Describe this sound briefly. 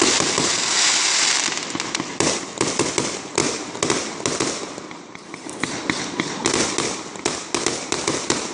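Aerial firework shells bursting in quick succession: many sharp bangs over a steady hiss.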